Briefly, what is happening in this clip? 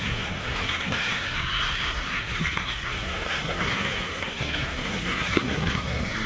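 Steady wind rushing over the microphone.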